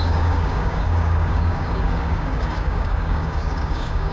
all the mornings of the ... - mar 21 2013 thu